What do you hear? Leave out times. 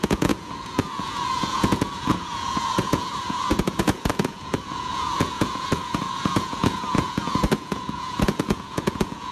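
Aerial fireworks bursting overhead: a dense run of bangs and crackles with no letup, and a steady high whistle running through it.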